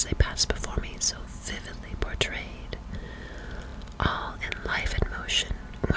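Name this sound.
whispering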